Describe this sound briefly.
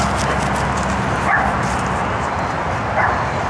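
A dog barking.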